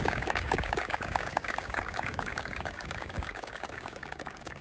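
Applause from a group of people, a dense patter of claps that gradually thins and dies down, then cuts off abruptly near the end.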